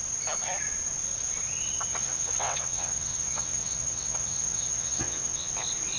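Steady, high-pitched chorus of insects from the riverside vegetation, with an evenly pulsing call of about three beats a second joining about two and a half seconds in, and a few faint chirps.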